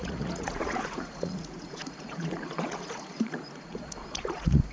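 Small splashes and trickling water around a kayak as it moves on the river, with a paddle in the water. Near the end there is a single short, low thump.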